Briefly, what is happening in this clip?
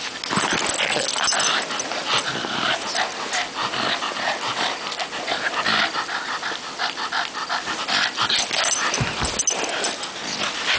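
Spaniel play-fighting with a hand puppet, panting and wheezing as it bites and wrestles it, with irregular sharp scuffling sounds throughout.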